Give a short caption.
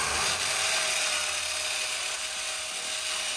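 Steady hiss of a coal forge fire being blown.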